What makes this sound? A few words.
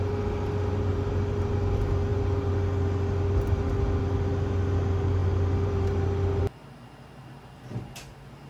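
vehicle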